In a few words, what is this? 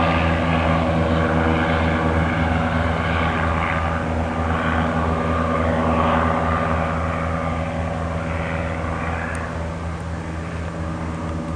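propeller airplane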